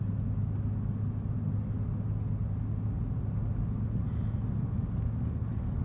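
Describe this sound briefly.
Road and engine noise inside a moving car's closed cabin.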